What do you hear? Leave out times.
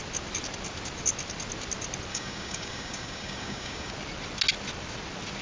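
Scattered light clicks and scrapes of hands working on parts under a car.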